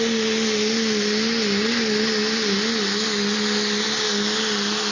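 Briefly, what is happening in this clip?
Turbocharged Pro Stock diesel Dodge pickup pulling a sled under full load.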